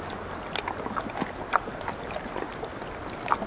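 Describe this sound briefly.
Small waves of a calm sea lapping at the shore: a steady wash with many brief little splashes at irregular intervals.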